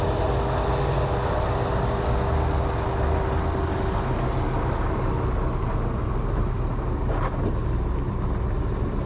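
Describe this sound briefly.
Ram 1500 TRX's supercharged 6.2-litre V8 running at low revs as the truck crawls along a gravel trail, with the engines of following trucks underneath. The engine note lifts briefly a couple of times.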